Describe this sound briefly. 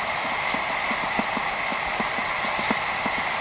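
Bicycle ridden over a rough off-road track, heard through a head-mounted action camera.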